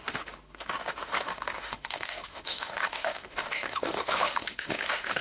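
Plastic blister pack and cardboard backing of a diecast toy car crinkling and crackling in a steady run of small clicks as the pack is torn open and the car is pulled out.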